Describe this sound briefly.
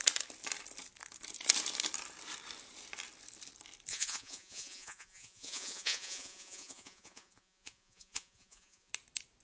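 Dry soap crunched and crumbled between the fingers.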